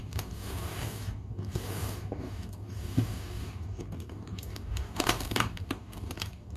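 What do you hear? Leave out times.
A hobby knife slitting packing tape on a cardboard box, with tape tearing, cardboard scraping and flaps being pulled open: a string of short scrapes and sharp clicks.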